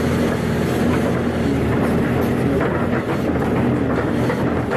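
Crawler excavator's diesel engine running steadily under working load, heard from inside the cab, with knocking and clatter as the bucket digs and moves wet mud.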